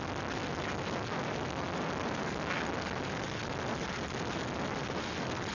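Steady running noise of a moving vehicle, mixed with wind rushing over the microphone.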